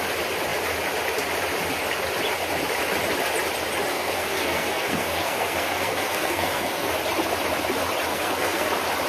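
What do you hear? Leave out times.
Shallow stream flowing over rocks.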